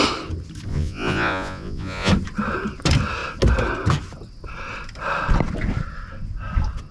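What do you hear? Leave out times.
A man breathing hard and puffing, winded after landing a big fish.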